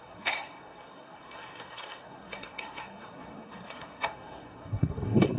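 Henry vacuum cleaner's metal wand and nozzle being handled on a lawn: a sharp metallic clatter about half a second in, then irregular rustling and scraping against the grass near the end.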